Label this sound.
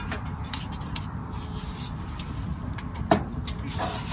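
pouring water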